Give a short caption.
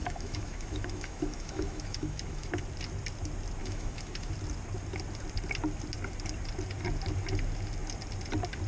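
Underwater ambience picked up through a camera housing: a constant scatter of sharp, irregular clicks and crackles over a low rumble.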